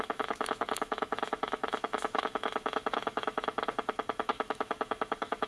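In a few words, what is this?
RF meter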